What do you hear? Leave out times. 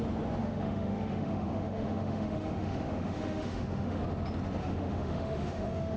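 1996 Nova Bus RTS with a Detroit Diesel Series 50 engine and Allison transmission, heard from inside the cabin while under way. Its drivetrain whine falls slowly in pitch, holds steady.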